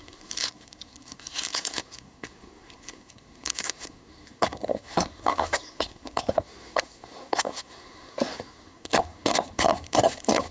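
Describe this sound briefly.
Chef's knife chopping an onion on a plastic cutting board.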